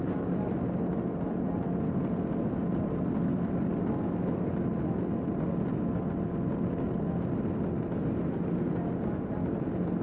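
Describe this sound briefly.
Kawasaki KLR 650's single-cylinder engine running at a steady cruising speed, with wind rushing over the microphone.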